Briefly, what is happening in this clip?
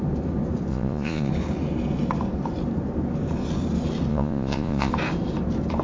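Wooden stir stick scraping and tapping against a small plastic mixing cup as two-part epoxy is scraped out of it.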